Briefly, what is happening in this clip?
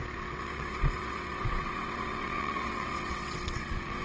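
A go-kart's motor running at speed as it laps, its pitch repeatedly rising and falling, with scattered low knocks and buffeting on the camera mic.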